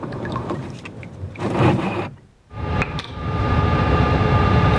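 Scraping and rubbing as a metal sensor pole is hauled up through its brackets on a wooden platform, loudest about two seconds in. After a sudden break, lab equipment starts a steady hum with a thin high tone that swells and then holds.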